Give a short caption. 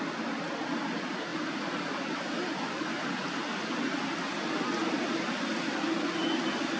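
Steady outdoor background noise, an even hiss with no distinct animal calls.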